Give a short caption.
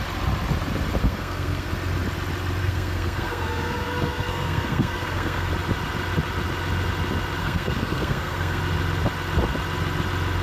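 Cummins turbo-diesel straight-six of a 2008 Sterling Bullet 5500 bucket truck running steadily with the PTO engaged. A steady whine from the PTO-driven hydraulics comes in over it in two long stretches as the boom is operated, with a few scattered knocks.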